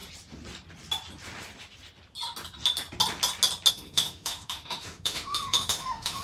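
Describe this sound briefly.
Young German Shepherd puppies squeaking and whimpering, with scratching and rustling of their paws on the blankets.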